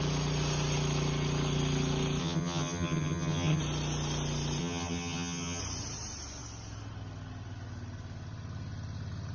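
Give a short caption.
Wood-Mizer LT30 band sawmill running, its engine holding a steady note while the blade saws through a red oak log. The sound comes in three spliced stretches.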